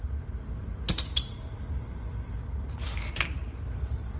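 Soldering torch being lit: three sharp clicks about a second in, then a short hiss with a click about three seconds in, after which its small blue flame is burning.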